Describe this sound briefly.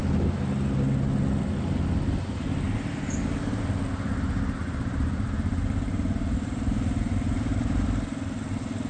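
Road traffic: motor vehicle engines running.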